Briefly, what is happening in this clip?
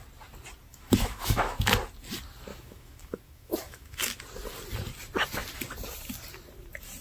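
Mini Goldendoodle puppy chewing and gnawing a knotted rope toy: scattered small crunching and clicking sounds, with a few louder thumps as it moves about.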